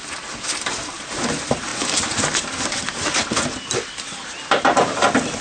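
Hand-work noise on a car's plastic front trim: rustling of a vinyl fender cover and scattered light plastic clicks, with a quick cluster of louder clicks and knocks about four and a half seconds in as a tool is set to the panel's fastener.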